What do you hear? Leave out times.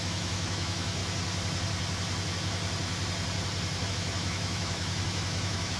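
Heavy open-pit mining machinery running with a steady low engine drone.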